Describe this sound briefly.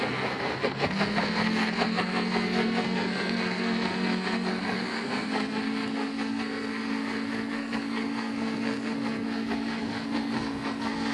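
Bosch Universal countertop blender motor running steadily, puréeing cashews, water and pimentos into a smooth cheese sauce.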